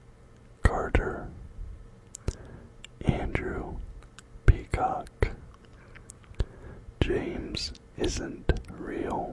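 A man whispering close to the microphone, with small mouth clicks between the words.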